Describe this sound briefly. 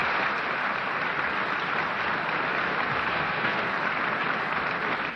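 A large audience applauding in dense, sustained applause.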